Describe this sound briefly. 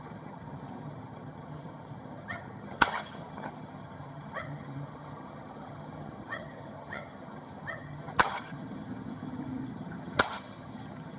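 Baseball bat hitting balls in batting practice.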